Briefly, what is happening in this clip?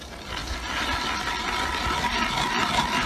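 Hand ice auger being cranked round, its spiral blades cutting through lake ice with a steady rasping scrape.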